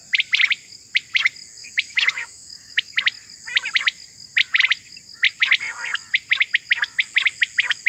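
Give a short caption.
Quails (batair) calling over and over in quick runs of short, sharp chirps.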